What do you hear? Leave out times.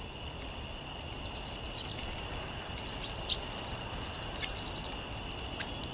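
Short, high chip notes from sparrows feeding, scattered through.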